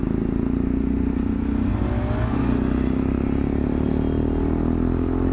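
Bajaj Pulsar NS200's single-cylinder engine running under way through a replica Akrapovič full exhaust system. Its note dips briefly at the very start, then holds fairly steady.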